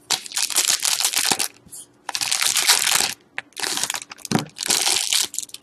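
Foil wrapper of a hockey trading-card pack being crinkled and torn open by hand, in about four loud spells of crinkling a second or so apart.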